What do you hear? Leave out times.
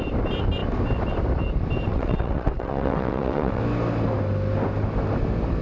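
Motorcycle being ridden, with heavy wind noise on the microphone and the engine note rising and falling with throttle and gear changes. Short horn beeps sound several times.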